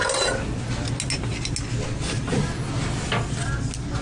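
Metal axle bearings and pressed-steel flange brackets being handled at a pegboard display, clinking against the metal hooks and each other in a few sharp clicks.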